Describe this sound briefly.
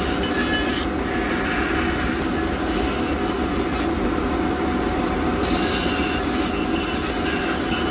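Light clicks and knocks of a tape roll and wooden blank being handled on a bench.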